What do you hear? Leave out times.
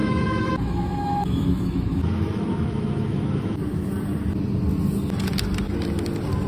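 Steady street-traffic rumble.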